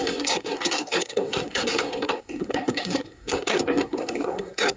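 Handling noise from hands working on a mini lathe's rear sheet-metal splash guard: irregular light clicks, taps and scrapes, with a couple of sharper knocks near the end.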